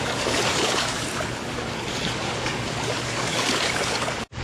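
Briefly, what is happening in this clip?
Choppy tailwater below the dam washing and lapping against the rocky bank: a steady rush of water with a low steady hum underneath.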